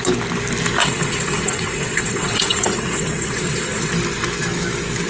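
Tuna and cheesy pesto pasta sauce cooking in a frying pan: a faint steady sizzle broken by a few sharp pops or ticks.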